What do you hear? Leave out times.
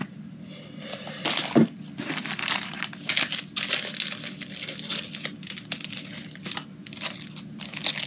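Foil wrapper of a Pokémon booster pack crinkling and tearing, with the cards rustling and clicking as they are handled.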